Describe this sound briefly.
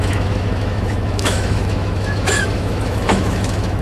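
Freight train tank wagons rolling past close by: a steady low rumble with repeated clacks of the wheels over the rail joints, and a few thin, high wheel squeals.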